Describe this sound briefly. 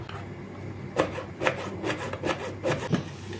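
A knife chopping green peppers on a wooden cutting board, a run of sharp clicks.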